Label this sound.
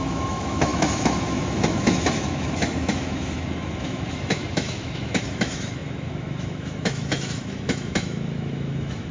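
passenger train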